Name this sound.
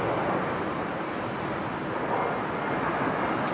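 jet airliner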